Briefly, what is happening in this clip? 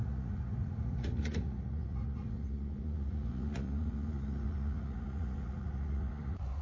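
Fully loaded Tata dump truck's diesel engine running under load as the truck pulls up out of the pit and drives along a dirt track.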